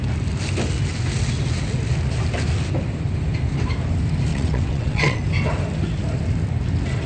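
Street-market ambience: a steady low rumble with scattered clicks and knocks, and one louder knock near the end.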